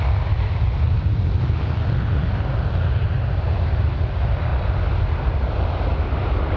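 Boeing E-3A Sentry's four TF33 turbofan engines running loud as the aircraft rolls along the runway, a steady deep rumble with a rushing hiss above it.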